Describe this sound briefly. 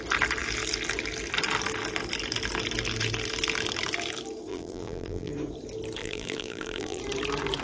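Coffee poured from a glass French press over ice cubes into two paper cups, one cup after the other, with liquid splashing and trickling.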